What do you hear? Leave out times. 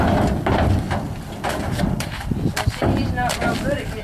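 A Percheron draft horse's hooves thudding and knocking irregularly on the trailer floor as it shifts, backs out and steps back in.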